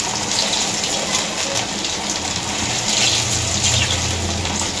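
Sabudana (sago) patties deep-frying in a pan of hot oil: a steady sizzling hiss of bubbling oil.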